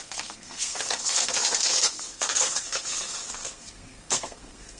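Thin plastic packaging crinkling and rustling as it is handled, in irregular bursts, with one sharper crackle about four seconds in.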